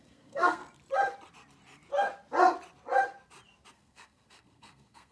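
Dogo Argentino giving five short vocal sounds in quick succession, then panting rapidly at about four breaths a second.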